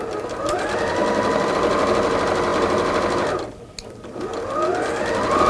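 Electric sewing machine stitching patchwork fabric: the motor speeds up with a rising whine, runs steadily for a few seconds, stops briefly a little past the middle, then speeds up again and runs on.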